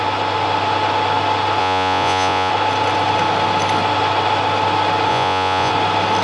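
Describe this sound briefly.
Warco mini lathe running steadily with a constant whine, while a flat file rubs on the spinning workpiece to clean its top surface.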